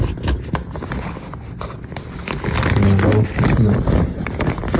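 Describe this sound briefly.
Rustling and crinkling of a zippered nylon stuff sack being handled and opened, with scattered light clicks and knocks of gear inside it.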